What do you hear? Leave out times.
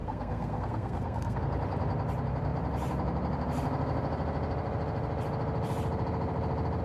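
Small electric motor of a cardboard RC tow truck running steadily.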